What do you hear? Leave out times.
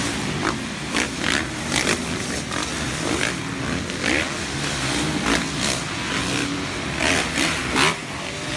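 Motocross dirt bike engines revving hard as the bikes race past, their pitch rising and falling as riders open and close the throttle, with several bikes heard at once.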